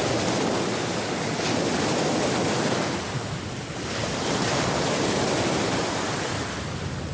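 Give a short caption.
Sea surf.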